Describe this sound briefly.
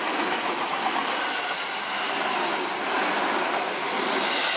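Red Seibu Railway 9000-series electric commuter train passing close by, its wheels clattering over the rails.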